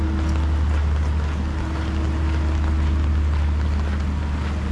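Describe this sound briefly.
Steady low hum of a generator running, with rain falling in a fine hiss over it.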